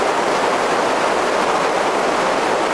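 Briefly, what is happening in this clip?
Steady wind and tyre rush picked up by a camera mounted on the roof of a moving car: an even, unbroken hiss with no engine note standing out.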